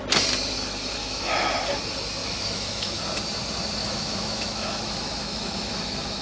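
Compressed air hissing out of a Volvo VNL truck's air suspension as its airbags are dumped, starting with a sudden burst just after a dash switch is pressed and continuing as a steady hiss. Under it the truck's diesel engine idles steadily.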